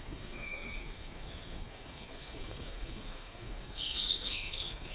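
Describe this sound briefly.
Steady high-pitched insect chorus.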